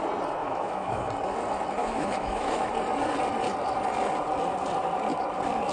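Electric drive motor and gearbox of a 1/10-scale RC crawler (HB-ZP1008 Land Cruiser) whining steadily as the truck crawls slowly over lumpy dirt.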